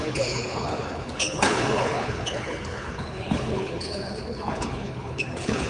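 Badminton rally on an indoor court: a few sharp racket-on-shuttlecock hits and short high squeaks of court shoes, echoing in a large hall, over the chatter of onlookers.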